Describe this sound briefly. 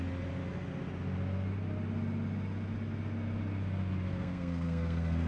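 Cat 385C LME hydraulic excavator's diesel engine running under load, its pitch shifting up and down as the load changes, with a thin whine over it.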